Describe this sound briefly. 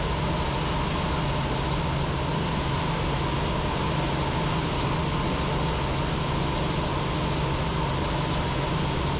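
Helicopter in flight: engine and rotor noise as a loud, steady drone, with a constant low hum and a higher held tone.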